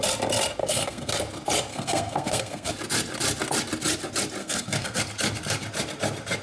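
A carrot being grated on a flat metal hand grater: quick, even rasping strokes, about five a second, that stop shortly before the end.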